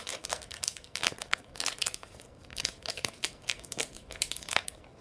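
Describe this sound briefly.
Pokémon TCG booster pack wrappers crinkling and being torn open, in two long spells of dense crinkling.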